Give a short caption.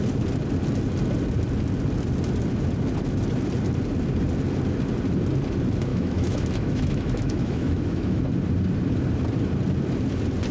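Inside the cabin of a BMW M340i Touring driving slowly on wet city streets: a steady low rumble of the turbocharged 3.0-litre inline-six engine mixed with tyre and road noise from the wet tarmac.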